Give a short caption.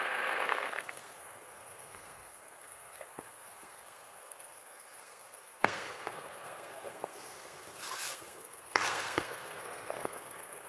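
Distant fireworks display.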